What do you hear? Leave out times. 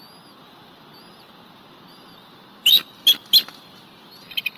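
Adult bald eagle calling.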